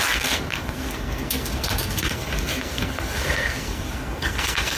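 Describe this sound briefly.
Nylon cable ties being pulled tight around wire lattice panels.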